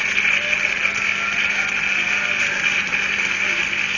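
Steady hiss with a low steady hum, and faint, indistinct sound of a television programme beneath it.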